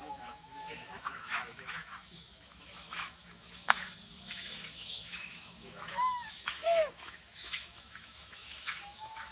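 Steady high-pitched drone of insects, with a few short chirping calls over it, the loudest two about six and a half seconds in. A single sharp click about four seconds in.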